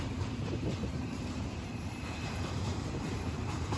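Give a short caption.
Union Pacific double-stack intermodal freight train passing close by: loaded container cars rolling past with a loud, steady low rumble of steel wheels on the rails.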